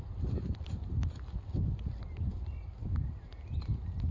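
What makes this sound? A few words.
horse hooves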